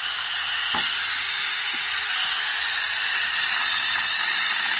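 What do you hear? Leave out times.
Angle grinder fitted with a small chainsaw bar-and-chain attachment, running at speed with a steady high whine while cutting firewood logs.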